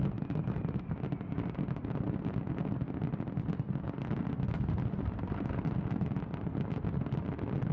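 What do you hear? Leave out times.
Fireworks display: a dense, continuous barrage of bangs and crackling over a steady rumble.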